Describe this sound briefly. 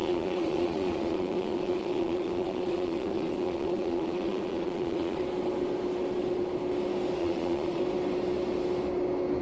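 Bead-blast cabinet in use.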